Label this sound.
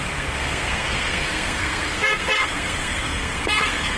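vehicle horn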